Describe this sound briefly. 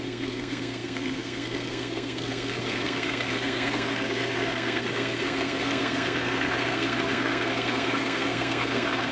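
Decades-old Cuisinart food processor motor running steadily, blending walnut pesto while olive oil is drizzled in through the feed tube.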